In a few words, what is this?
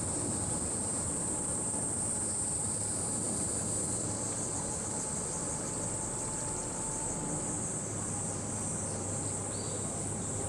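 insects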